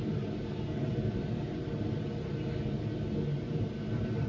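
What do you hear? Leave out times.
Loring 15k Falcon roaster's cooling tray running with a freshly dropped batch of roasted coffee: the beans are stirred round the tray as the cooling fan draws air through them. A steady machine drone.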